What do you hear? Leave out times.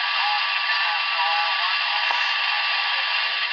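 CB base station receiver hissing with static, the sound thin and narrow like a small radio speaker, with a faint, unreadable voice buried in the noise.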